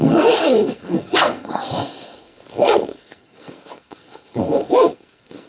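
Zipper of a fabric packing cube being pulled closed in several short strokes, each a rasp whose pitch rises and falls as the pull speeds up and slows round the corners.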